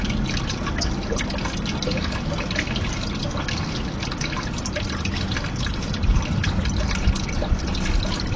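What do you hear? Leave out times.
Water dripping and trickling into a koi pond, a steady patter of many small drips.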